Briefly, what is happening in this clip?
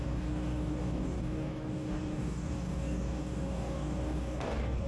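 Kubota KX080 excavator running steadily, its engine drone carrying a constant whine.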